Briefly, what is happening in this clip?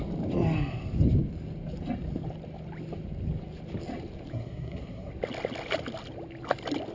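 Steady low hum on a small boat at sea, with wind and water noise.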